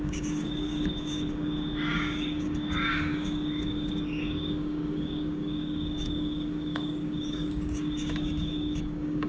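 A bird calls twice, about two and three seconds in, over a steady hum and a high tone that keeps switching on and off.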